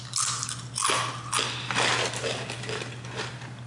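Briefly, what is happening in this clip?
A person biting and chewing crunchy tortilla chips.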